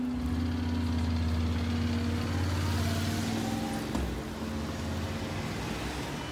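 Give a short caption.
Road vehicles driving off over a railway level crossing as the lifting barriers rise, with a steady engine sound.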